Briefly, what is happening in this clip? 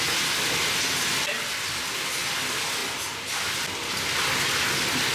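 Running water spraying hard.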